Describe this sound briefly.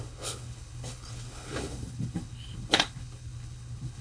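Small handling noises of fingers working thin wires and a small plastic JST connector, scattered soft rubs and ticks.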